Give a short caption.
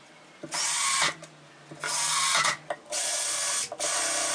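Ryobi cordless drill driving screws into MDF in about fifteen short trigger bursts, the motor whining with each pull and stopping between screws.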